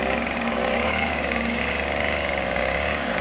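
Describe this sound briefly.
Petrol chainsaw engine.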